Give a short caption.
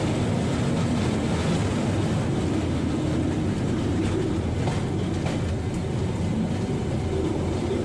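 Rail bike rolling along the track with a steady rumble of steel wheels on the rails, and a few sharp clicks over the rail joints.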